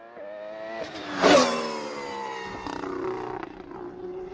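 A racing engine revs up with its pitch rising, passes loudest with a sharp crack about one and a half seconds in, and then drops in pitch as it fades away, like a fly-by.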